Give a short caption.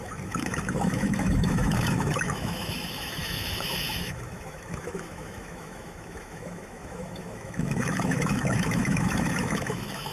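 Scuba diver breathing through a regulator, heard underwater.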